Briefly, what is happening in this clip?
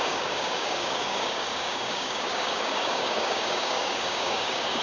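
Steady rush of flowing water, even and unbroken, with a few faint clicks along the way.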